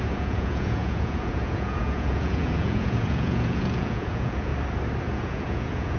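Steady low rumble of city traffic with wind buffeting the microphone.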